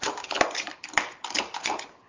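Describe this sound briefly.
A dog working a hard plastic puzzle toy: irregular clicks, taps and clatter as its nose and paws knock the board, pegs and drawers.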